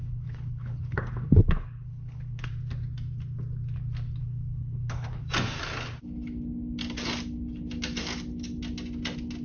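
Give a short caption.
Scattered clicks, knocks and short rattles of tools and small metal fasteners as Torx screws are worked out of a Ford Bronco's grille mounting plate.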